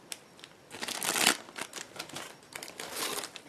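Clear plastic packaging crinkling and clicking as a plastic box is handled and opened and plastic bags are pulled out of it, loudest about half a second in.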